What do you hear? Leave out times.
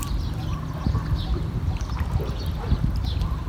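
Water sloshing and splashing at the surface as a dense school of fish churns and jostles for food, with many small wet clicks and slaps. A steady low rumble runs underneath, and faint bird-like chirps sound over it.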